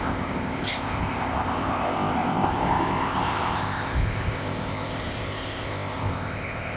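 Road traffic going by, one vehicle passing loudest about two and a half seconds in over a steady low hum.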